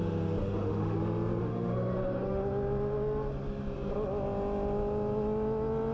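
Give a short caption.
Kawasaki ZX-4RR's 399 cc inline-four engine revving high under hard riding. Its pitch rises and falls through the bends, with sudden steps at the gear changes, over steady wind rush.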